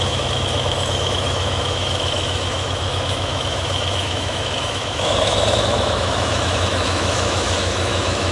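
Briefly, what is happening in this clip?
GEK-class diesel-electric locomotive hauling a passenger train away from the station.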